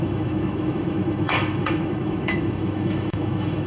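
A few sharp glass clicks, the loudest about one and a half seconds in, then two lighter ones, as small glass dessert cups are set down and handled on a glass-ceramic cooktop, over a steady low hum.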